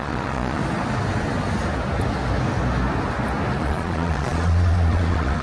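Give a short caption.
Road traffic on a busy city avenue: a steady wash of passing cars.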